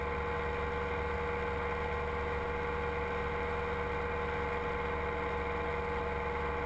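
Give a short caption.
Ultralight aircraft's engine and propeller droning steadily in cruise flight, one unchanging pitch, with a rush of air over the wing-mounted camera.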